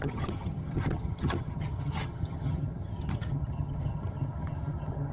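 Footsteps and handling knocks on a bass boat's deck, four or five sharp thumps in the first second and a half, then a steady low rumble of wind and water with a faint steady whine.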